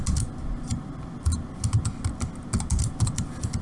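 Computer keyboard keys clicking: a quick run of keystrokes in the first second, then scattered single taps, as lines of code are copied and pasted.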